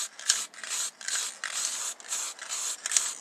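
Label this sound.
spray paint can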